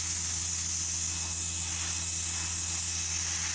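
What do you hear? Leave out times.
Bitumen distributor's engine and pump running steadily, with the hiss of a hand spray lance spraying MC30 prime coat onto the road base.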